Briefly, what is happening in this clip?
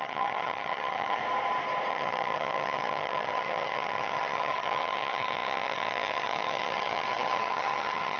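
Sound-equipped HO-scale model diesel locomotives play a steady diesel engine drone through their small onboard speakers, mixed with the whir of the freight train's wheels on the track. The sound fades as the locomotives draw away.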